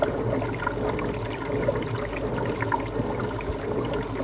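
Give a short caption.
Water running steadily through a reef aquarium's circulation, with a steady low hum and small scattered ticks over it.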